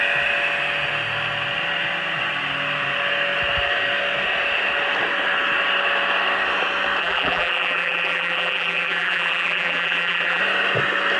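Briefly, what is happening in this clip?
Pure Clean robot vacuum running over carpet: a steady whir of its motor with a constant hum tone.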